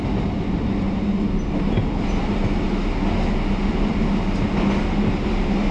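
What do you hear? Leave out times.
Kyoto Tango Railway diesel railcar running along the line, a steady engine hum over the rumble of the train.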